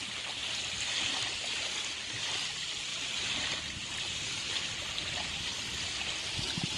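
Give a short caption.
Small waves lapping at the shore.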